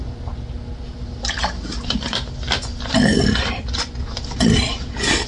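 Plastic water bottle crackling and clicking as it is handled and its cap twisted, starting about a second in.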